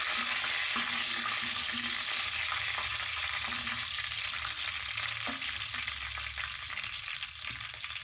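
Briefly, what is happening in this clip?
Curry leaves and fenugreek seeds sizzling and spluttering in hot coconut oil in a clay pot, stirred with a metal spoon.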